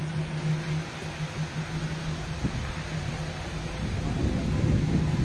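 A steady low mechanical hum over a noisy outdoor background, with rumbling noise growing louder near the end.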